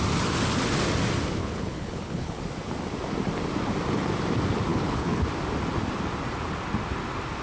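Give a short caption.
Wind blowing over the microphone.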